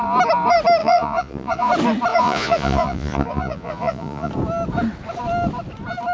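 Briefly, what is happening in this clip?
Goose honking and clucking.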